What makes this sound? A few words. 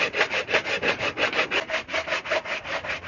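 hand saw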